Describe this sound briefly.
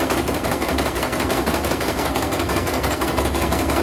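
CNY E900 computerised embroidery machine stitching a design: a fast, steady clatter of needle strokes with the hook and the hoop drive. It is running normally in a test stitch-out after repair of a machine that was dead and whose needle would not rise.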